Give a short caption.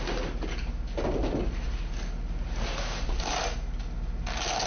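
A Kendrick extrication device (KED) being picked up and unfolded.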